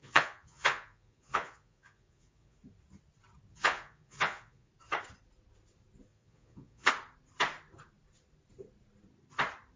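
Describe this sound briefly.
Chef's knife cutting baby potatoes into chunks on a wooden cutting board.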